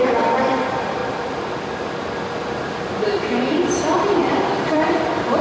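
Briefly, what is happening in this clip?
Station public-address announcement in a woman's voice, echoing through the platform hall over steady platform background noise.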